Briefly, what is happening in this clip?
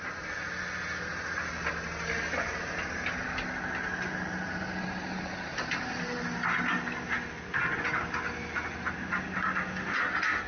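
Tracked excavator's diesel engine running steadily under work.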